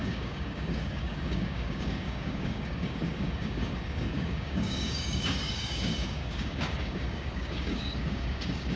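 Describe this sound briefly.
Norfolk Southern diesel locomotives rolling past, a steady engine rumble with wheels clicking over rail joints.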